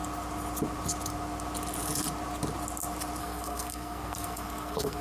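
Garlic cloves handled on a plastic cutting board: a few scattered light taps and clicks, with a brief soft rustle a little after two seconds in. A steady electrical hum runs underneath.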